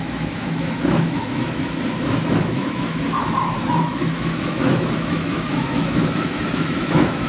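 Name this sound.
dog treadmill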